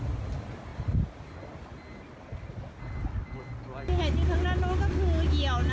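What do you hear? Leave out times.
Boat's outboard motor running steadily under way, with wind on the microphone and water rushing past the hull.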